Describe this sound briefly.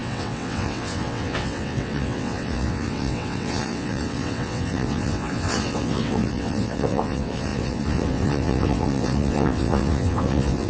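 Water boiling steadily in a stainless-steel saucepan of dumplings.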